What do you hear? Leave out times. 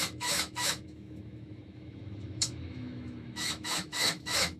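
Cordless drill driver driving screws into a wooden shelf frame: two runs of quick trigger pulses, a single knock.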